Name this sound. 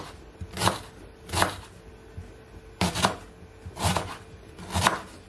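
knife chopping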